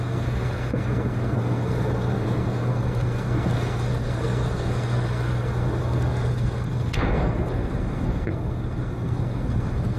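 Aerial firework shell bursting: one sharp boom about six and a half seconds in, then a fainter crack about a second and a half later, over a steady low hum and wind noise.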